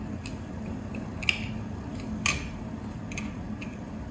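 A few faint, sharp clicks and taps, about one a second, from a metal NVMe SSD enclosure and the SSD being handled as the drive is fitted into its slot.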